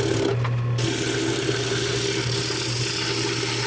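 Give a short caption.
Jet wood lathe motor humming steadily while a carbide turning tool cuts a spinning log blank, a continuous rasping scrape of tool on wood. The scrape breaks off briefly several times as the tool lifts from the wood, while the lathe hum carries on.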